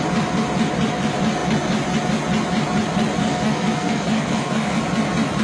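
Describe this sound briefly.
Railway locomotive engine running steadily, with a regular low throb and a faint steady whine above it.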